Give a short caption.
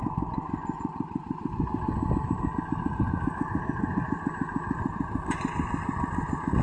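Small single-cylinder diesel engine of a two-wheel walking tractor running steadily with a rapid, even chug while it pulls a harrow through wet paddy mud.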